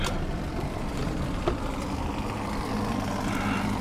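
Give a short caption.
New Mercury tiller outboard idling steadily during its break-in, with a few light clicks as it is handled.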